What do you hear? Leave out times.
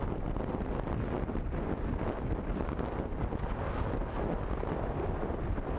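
Loud, steady wind buffeting on a helmet-mounted camera's microphone during a mountain-bike ride, over the rumble of tyres on a dirt trail, with a few sharper clatters from bumps.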